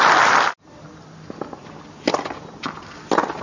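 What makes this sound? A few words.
tennis rally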